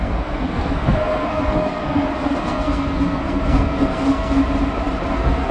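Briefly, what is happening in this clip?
A train running along the rails: a steady rumble of wheels on track.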